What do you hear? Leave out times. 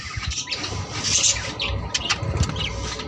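A flock of budgerigars chirping and chattering in bursts of quick high calls, with wings flapping now and then.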